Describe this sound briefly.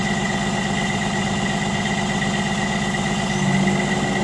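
Semi-truck diesel engine idling steadily.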